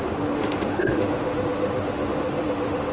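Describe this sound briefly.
Game-drive vehicle's engine running steadily at low revs as it creeps along a dirt track, with a handful of short knocks and clicks scattered through it.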